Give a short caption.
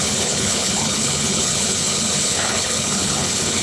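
Diced potatoes sizzling in hot oil in an aluminium pressure cooker, just after being tipped in: a steady, even hiss.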